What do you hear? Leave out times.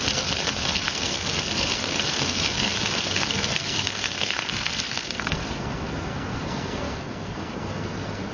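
Fountain water jet spraying onto wet stone paving, a steady rain-like hiss and splatter.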